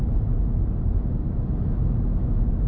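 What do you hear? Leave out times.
Steady road and engine noise of a car cruising on the motorway, a heavy low rumble with a faint steady hum.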